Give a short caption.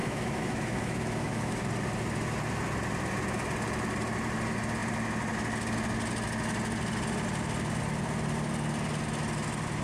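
Diesel-electric locomotive engine running under power as it pulls a passenger train away from the platform.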